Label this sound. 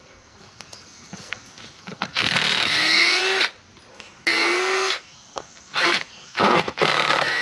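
cordless drill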